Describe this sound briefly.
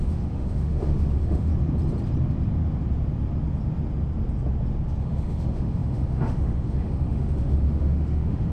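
Caterpillar C13 diesel engine of a NABI 40-SFW transit bus, heard from a rear seat inside the bus, running with a deep, steady rumble.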